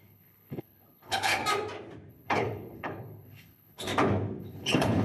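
Hoist chain and steel parts of a Swaraj 8100 combine's drum clanking and rattling as the chain is rigged. There are four loud metallic clanks, the first about a second in, each dying away.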